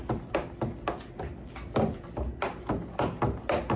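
A long-handled spoon stirring a drink in a plastic pitcher, clicking and tapping irregularly against the pitcher's sides about two or three times a second.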